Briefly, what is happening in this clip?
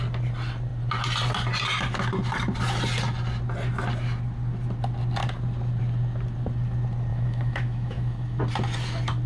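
Hands working on an opened laptop's insides to swap out its hard drive.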